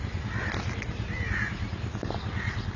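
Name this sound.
crow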